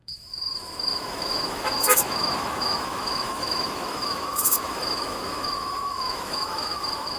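Outdoor ambience of insects chirping in a steady pulsing rhythm, with a wavering mid-pitched tone underneath and three brief high chirps spaced a few seconds apart.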